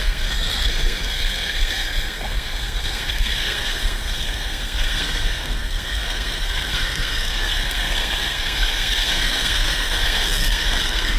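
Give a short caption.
Water rushing and hissing along the hull of a Laser dinghy sailing fast in strong wind, with wind buffeting the camera's microphone as a low rumble.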